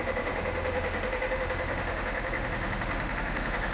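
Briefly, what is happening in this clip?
Old farm tractor engine running with a fast, even beat as the tractor moves about.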